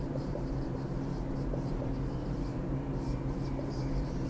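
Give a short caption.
Marker pen writing on a whiteboard: faint short squeaks and scratching strokes, over a steady low hum.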